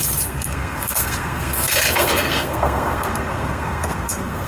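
Hand tools and small hardware being handled: a few scattered light metal clinks and taps, several close together about two seconds in, over a low steady hum.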